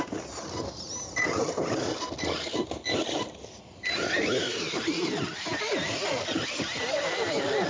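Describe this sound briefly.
Axial Ryft RBX10 RC rock bouncer's electric motor and drivetrain whining in bursts as the throttle is worked, the pitch wavering up and down, with tires scrabbling and knocking on rock as it climbs a rock ledge.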